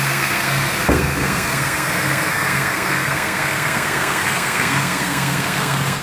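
Steady machinery noise on a furniture factory floor, with a low hum that pulses about one and a half times a second, and a single sharp knock about half a second in.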